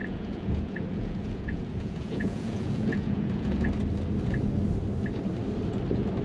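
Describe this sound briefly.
Cabin noise inside a Tesla electric car driving in the rain: a steady low rumble of tyres on the wet road, with rain on the glass roof.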